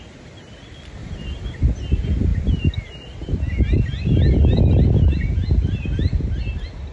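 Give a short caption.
Small birds chirping and twittering repeatedly.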